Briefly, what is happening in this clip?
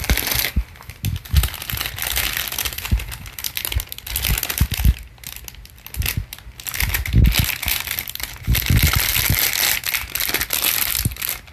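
Clear plastic wrapping around packets of bangles crinkling and rustling in the hands as they are lifted out of a cardboard box, with scattered low handling bumps.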